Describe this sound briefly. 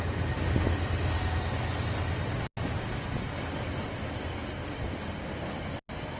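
KiwiRail diesel locomotive passing close by.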